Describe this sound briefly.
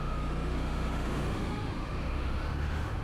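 Honda motorcycle engine running under way, heard from a chin-mounted helmet camera.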